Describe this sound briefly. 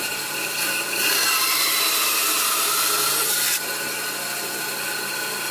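Mastercraft benchtop band saw running and ripping a wooden board lengthwise.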